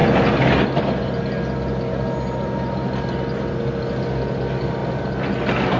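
Aircraft tow tractor's engine running steadily as it pulls a warbird on a tow bar, with a louder noisy patch about half a second in and again near the end.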